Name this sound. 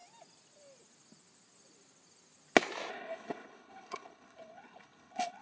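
gunshot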